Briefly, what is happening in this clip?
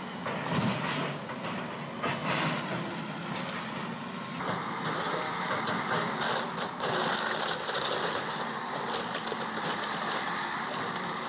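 John Deere 892E LC tracked excavator running while its bucket tears into a wood-frame house: a steady machine noise with repeated cracks and crashes of splintering timber and falling debris.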